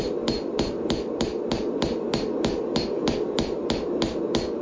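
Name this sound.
hammer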